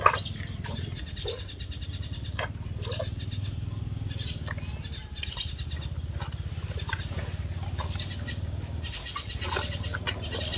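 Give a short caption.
Small birds chirping on and off over a steady low hum.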